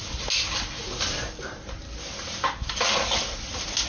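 Hands rummaging in a plastic bag of stored odds and ends: crinkling plastic and a few clinks, a sharp one about half a second in and a longer rustle around three seconds in.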